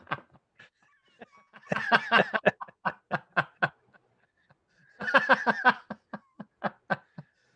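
A person laughing in bouts of quick, rhythmic ha-ha pulses that trail off, breaking out again about one and a half and four and a half seconds in.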